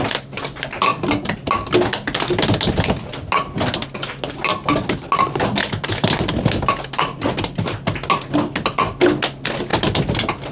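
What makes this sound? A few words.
lab bench work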